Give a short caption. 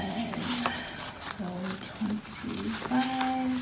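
Paper banknotes rustling and flicking as a stack of bills is counted by hand and slid into a paper envelope. A woman's voice murmurs in short, quiet phrases throughout.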